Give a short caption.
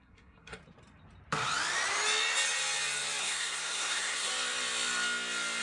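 Corded handheld circular saw starting with a rising whine and running steadily, cutting wood, its pitch sagging briefly under load.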